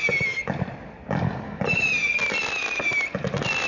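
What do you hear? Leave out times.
Bright Star 2309 Penetrator 800-shot barrage firing rapidly: a fast run of shots, many trailing short whistles that fall slightly in pitch. The volleys come in bursts with a few brief pauses between them.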